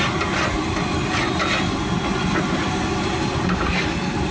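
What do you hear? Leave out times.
Battered chicken leg pieces deep-frying in a kadai of hot oil: a steady sizzle with scattered pops and crackles.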